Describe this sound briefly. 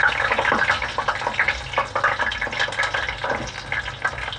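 Karaage (Japanese fried chicken) deep-frying in hot oil.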